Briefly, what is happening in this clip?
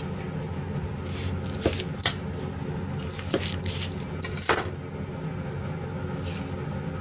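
Onions being cut with a kitchen knife on a plastic cutting board and their papery skins peeled. Scattered sharp knife taps.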